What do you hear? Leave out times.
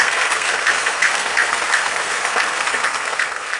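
Audience applauding.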